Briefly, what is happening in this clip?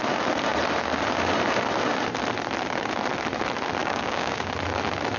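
Steady hiss of rain falling on the flooded ground and vegetation, with many fine patters.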